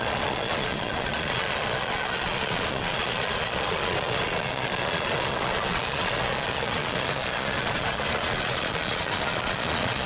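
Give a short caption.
Empty coal cars of a long freight train rolling past: a steady, loud rolling noise of steel wheels on rail.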